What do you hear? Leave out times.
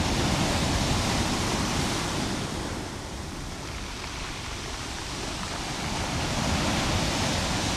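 Sea waves breaking and washing up a stony shore.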